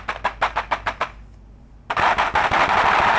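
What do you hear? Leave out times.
Mechanical keyboard being typed on.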